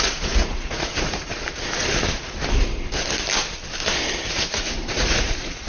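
Soft rustling of plastic packaging and light clicks from small plastic model parts being handled, with two sharper clicks, one just after the start and one a little past halfway.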